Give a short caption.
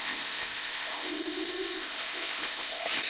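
Barnacle meat frying in a wok, sizzling steadily while a metal spatula stirs and scrapes it.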